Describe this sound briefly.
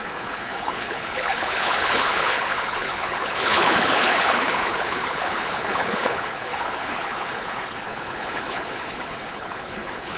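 Ocean surf.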